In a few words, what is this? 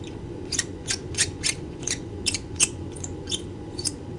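hand tool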